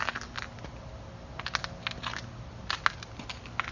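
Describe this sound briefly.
Irregular crunching and crackling clicks from the person filming as they move around the bicycle, coming in clusters over a steady low hum.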